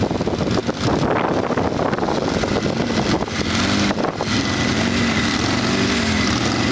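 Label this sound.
UTV engine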